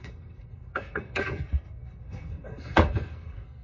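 Metal clanks and knocks from a coil-spring strut assembly, clamped in a spring compressor, being worked into the front suspension. A cluster of knocks comes about a second in and the loudest single clank about three seconds in.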